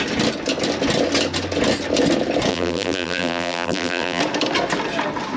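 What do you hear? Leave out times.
Small antique stationary gas engine running, with a rapid, irregular run of sharp mechanical clicks over a steady hum.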